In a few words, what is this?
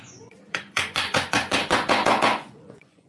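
knocking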